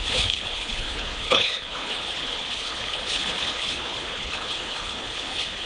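Shallow rocky stream rapids rushing steadily, with one sharp click about a second in.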